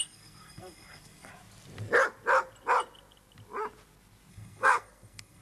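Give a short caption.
Dog barking.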